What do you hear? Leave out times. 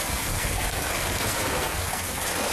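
Ocean surf: waves washing in and drawing back in irregular swells of hiss, over a steady low hum.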